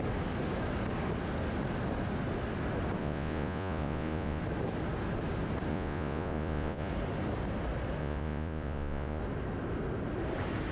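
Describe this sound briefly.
A car driving along a road: steady tyre, engine and wind noise.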